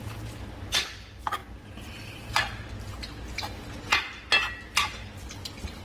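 Metal slotted spoon knocking and scraping against a cast-iron skillet while breaking up raw ground beef: a handful of sharp clinks at irregular intervals.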